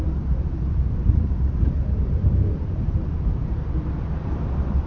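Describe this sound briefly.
Car running slowly, heard through a microphone fixed to the outside of the body: a steady low rumble of engine, road and wind noise.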